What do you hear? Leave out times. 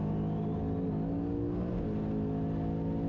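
Twin-turbo 427 cubic-inch LS V8 in a Camaro drag car at full throttle on a drag-strip pass, heard from inside the cabin: the engine climbs in pitch through several gear changes.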